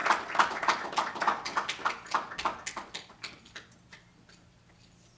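Audience applauding, a small crowd's clapping that thins out and dies away about three and a half seconds in.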